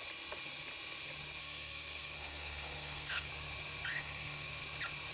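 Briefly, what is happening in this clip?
CNC3018 desktop router's spindle running at a steady high whine while its bit mills hardened putty in a plastic model-kit part.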